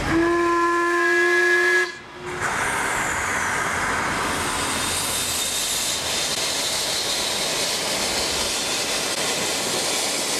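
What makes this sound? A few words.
steam locomotive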